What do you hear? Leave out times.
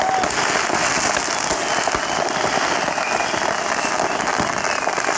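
Many fireworks going off at once: a dense, continuous crackle of rapid pops and bangs, with a few short whistles.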